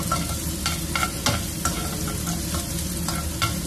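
Minced garlic sizzling in hot oil in a nonstick frying pan, being browned, while metal tongs stirring it click and scrape against the pan about twice a second.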